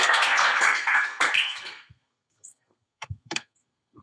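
A small audience applauding, the clapping dying away about two seconds in. A few short knocks follow near the end.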